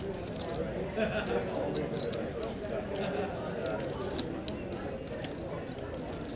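Poker chips clicking at the table, many quick light clicks scattered throughout, over a low murmur of voices in the card room.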